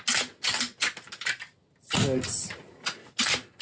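An AEA HP Max .357 PCP air rifle being cycled and fired from a 3D-printed stick magazine. Several sharp metallic clicks of the cocking lever and the magazine advancing come first, then the sixth shot of the seven-shot magazine goes off, about one and a half seconds in, as the loudest sound. More lever clicks follow near the end.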